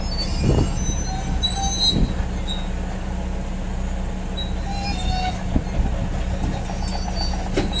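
Caterpillar crawler dozer on a lowboy trailer: its diesel engine runs with a steady low hum while its steel tracks give several clanks and short high metallic squeals against the steel trailer deck.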